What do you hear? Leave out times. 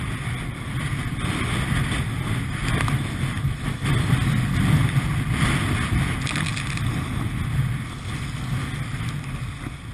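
Gusty wind buffeting the microphone, rising and easing, over choppy water splashing around a Hobie Compass pedal kayak.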